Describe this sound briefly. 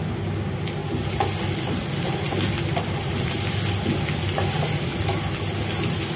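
Chopped onion and green chilli sizzling in hot oil in a nonstick frying pan, with a spatula scraping as it stirs.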